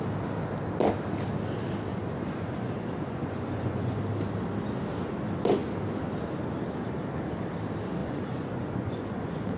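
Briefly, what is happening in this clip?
Four sharp knocks or snaps.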